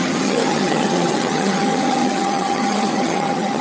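Steady rain falling, an even hiss, with a faint steady whine joining about half a second in.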